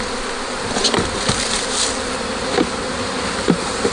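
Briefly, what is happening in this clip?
Honeybees buzzing in a steady drone around an opened hive.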